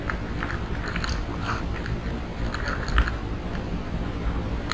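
Footsteps crunching in snow, about two steps a second.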